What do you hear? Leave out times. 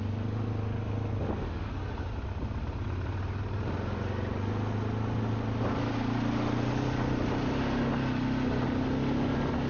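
ATV engine running under throttle, its pitch rising and falling as the throttle changes.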